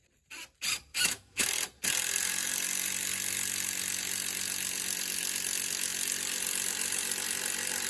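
Cordless drill driving a long Timberlok structural screw down through a wooden rafter tail. It gives a few short trigger bursts, then runs steadily under load from about one and a half seconds in.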